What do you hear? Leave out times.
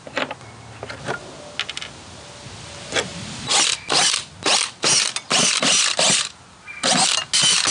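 Light clicks and knocks of screws and small hardware being handled and set down on wood.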